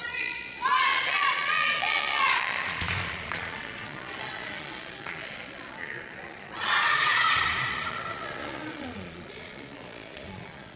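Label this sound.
team cheer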